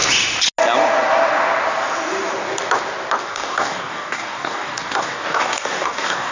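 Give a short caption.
Table tennis balls struck by bats and bouncing on the table in quick multi-ball practice.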